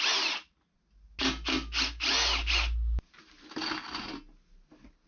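Cordless drill-driver spinning out the fuel-tank mounting bolts: a few short bursts, then a steady run of about two seconds that stops abruptly. A short scrape follows as the loosened steel tank is handled.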